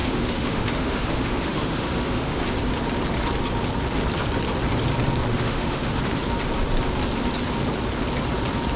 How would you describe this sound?
Created using a Rode NT1-A directed out of my window towards a small park in a city past midnight. Really quiet environment in general, but some cars were passing by eventually.
Rain, Ambient, Night, City